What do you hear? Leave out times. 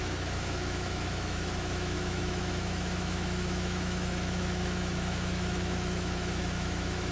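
Steady low hum with an even hiss over it, unchanging, and no other sound: background noise of a silent recording.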